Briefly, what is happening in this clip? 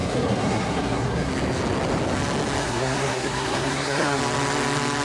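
DJI S800 hexacopter's six brushless motors (Tiger MN4014 320KV) and 15-inch propellers humming in flight through gusty wind, over a steady rush of wind.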